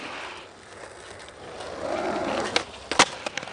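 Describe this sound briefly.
Skateboard wheels rolling on asphalt and concrete, with sharp cracks of the board popping and landing several times.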